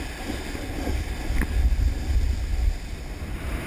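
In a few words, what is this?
snowboard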